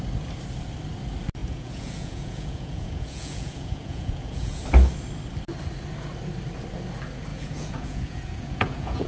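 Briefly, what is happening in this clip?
A few sharp clicks and a heavier knock from camping gear being handled, hooks going onto a metal hanging rail.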